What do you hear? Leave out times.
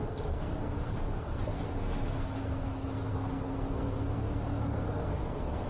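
Mercedes city bus on the move: a steady engine and road rumble with a faint whine that slowly rises and falls in pitch, and scattered knocks and rattles.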